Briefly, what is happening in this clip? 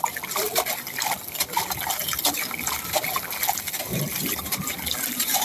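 Dry sand-cement crumbled by hand into a puddle of water, with grit trickling into the water in a dense run of small splashes, drips and crackles.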